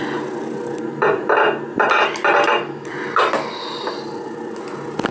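Light clicks and knocks of a skincare serum bottle and its cardboard box being handled, about six in quick succession from about a second and a half to three and a half seconds in.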